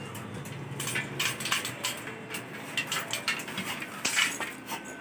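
Aluminium stepladder being climbed down: a run of irregular light metallic knocks and clinks as the feet come down on the rungs and the ladder frame shifts.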